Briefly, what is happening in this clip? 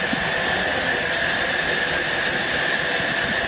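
Steady whine of a jet turbine: a constant high tone over a broad rushing noise, with no change in pitch.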